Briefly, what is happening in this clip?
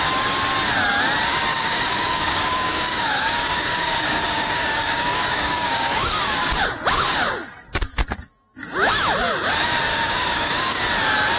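FPV quadcopter's motors and propellers whining at a high pitch that wavers up and down with the throttle.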